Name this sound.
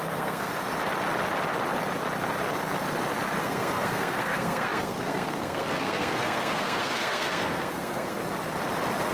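wind noise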